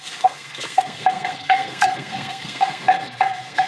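Bell hung on an Asian elephant clanking as the elephant walks: short hollow notes at one fixed pitch, two or three a second in an uneven rhythm.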